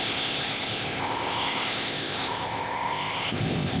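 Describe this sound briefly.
Toshiba TMD 13 CNC vertical boring mill running.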